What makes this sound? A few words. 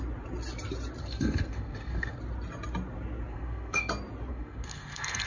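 dishes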